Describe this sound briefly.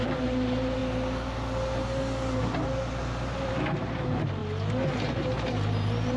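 Cat compact excavator's diesel engine running at working speed with a steady hydraulic whine as the machine digs.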